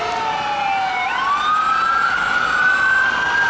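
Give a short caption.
Emergency vehicle sirens.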